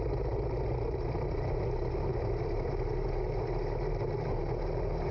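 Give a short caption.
Racing kart engine running hard, heard from a camera mounted on the kart, loud and unbroken. The revs rise and fall as the kart accelerates out of corners and slows for them.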